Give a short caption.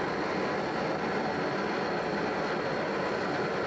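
Bernz-O-Matic JT539T swirl-flame propane torch burning steadily into a micro melting furnace, a loud, even rush of flame with no let-up while it heats a crucible of silver to melting.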